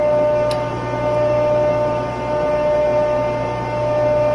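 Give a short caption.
Steady drone of running industrial plant machinery.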